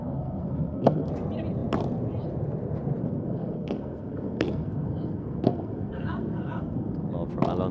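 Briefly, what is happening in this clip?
Padel rally.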